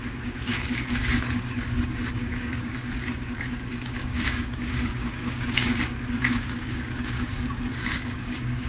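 Paper liner in a pizza box crinkling and rustling as hands handle it and tear a pizza slice apart, in short irregular crackles that start about half a second in and stop near the end. A steady low hum sits underneath.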